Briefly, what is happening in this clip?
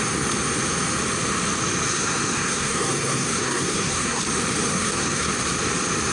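Portable gas camping stove burning with a steady roar under a pot of kalguksu broth.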